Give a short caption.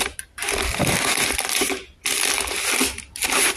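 Paper mail rustling and crinkling as envelopes and papers are pulled out of a post office box, in irregular bursts with short pauses.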